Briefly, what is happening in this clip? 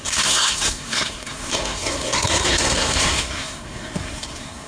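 Plastic baskets being pulled out of a wire rack and set down on a metal grating.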